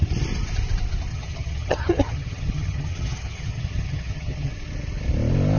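Small off-road motorcycle engines running, with one bike revving up and easing back down near the end. A short sharp noise comes about one and a half seconds in.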